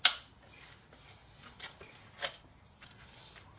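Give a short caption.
Metal exhaust parts (muffler, flange, gasket and clamp) being handled and fitted, giving scattered sharp clicks and clinks.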